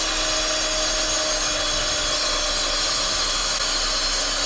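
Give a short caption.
VEVOR 9-inch 1800 W electric concrete saw with a diamond blade, cutting wet through a concrete block with a steady whine.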